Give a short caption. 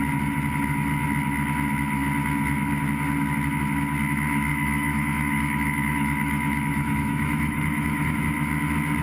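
A tricopter's three electric motors and propellers running in steady flight, heard from the camera mounted on the aircraft. It is a constant motor whine with a low buzz beneath it, and the pitch barely changes.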